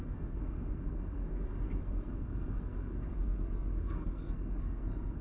Ship's fog horn ... ship entering Southampton waters ...birds calling ... brent geese ... chiffchaff ... oystercatcher ... wren ... love the decay of the sound ... parabolic ...
Hayling Island, UK